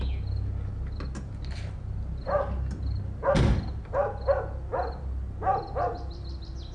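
A dog barking repeatedly in the distance, with a string of barks through the second half, over a steady low hum. One sharp loud thunk about three and a half seconds in, a door shutting.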